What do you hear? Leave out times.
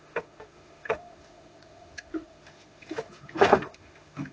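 Plastic parts of a motorized toy locomotive clicking and tapping as they are handled and pried apart.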